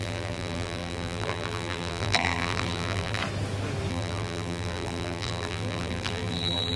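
Wine being sipped and tasted in the mouth. A glass clinks down onto the table about two seconds in, and there is a short high whistling hiss near the end.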